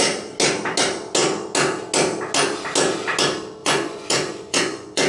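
Steady hammering, about two and a half blows a second, each blow ringing briefly: a hammer driving anchor studs into the drilled concrete floor.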